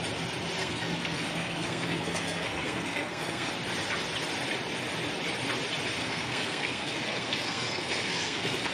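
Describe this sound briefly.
Automatic facial tissue box packing machine line running.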